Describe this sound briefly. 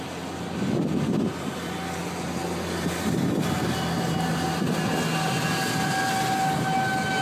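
Wind gusting across the microphone in heavy buffets.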